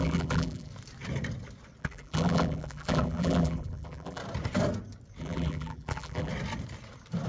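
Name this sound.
thumps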